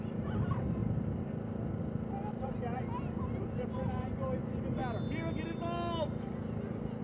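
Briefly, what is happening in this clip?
Distant shouting of players and coaches across a soccer pitch.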